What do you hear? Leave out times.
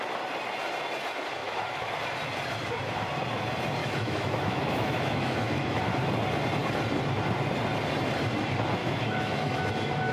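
Freight trains passing close by. Wheels clatter over the rail joints.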